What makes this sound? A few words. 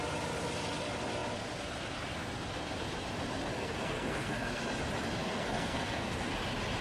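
freight train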